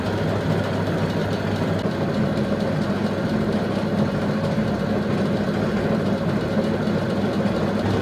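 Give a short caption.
Pratt & Whitney No. 3 precision bench lathe running under power from an electric motor through a countershaft and flat belts: a steady hum with an even mechanical running noise from the spinning spindle, pulleys and belts.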